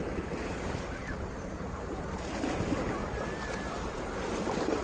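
Sea waves washing against a rock breakwater, a steady rushing noise, with wind buffeting the microphone.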